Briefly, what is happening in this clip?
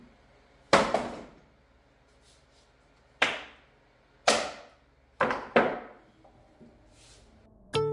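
Cut pieces of reclaimed wood knocked and set down on a wooden bench: about nine sharp wooden knocks at uneven intervals, several coming in quick pairs.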